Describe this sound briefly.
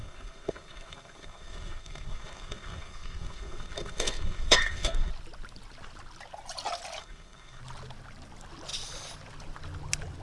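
Backpacking coffee gear being handled on rock: scattered clicks and clinks of a pot, canister stove and water bottle being set out.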